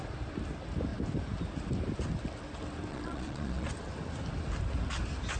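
Wind buffeting the microphone over a low rumble of city street traffic, with a couple of short clicks about four and a half seconds in.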